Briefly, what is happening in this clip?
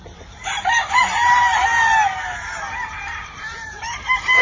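Several gamecock roosters crowing in turns, with calls overlapping.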